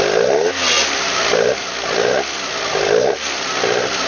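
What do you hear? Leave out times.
Fiat Ritmo 130 TC Abarth's two-litre Lampredi twin-cam four-cylinder, fed by two twin-choke horizontal carburettors, running with the throttle blipped.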